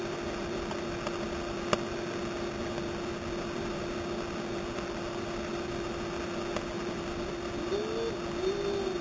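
Loud, steady rushing of a whitewater rapid, with a thin steady hum underneath. A brief rising-and-falling call is heard twice about seven and a half to eight and a half seconds in.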